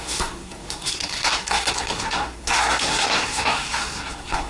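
Pages of a large grid-paper sketchbook being flipped and handled: a run of rustles and light taps, busiest in the middle.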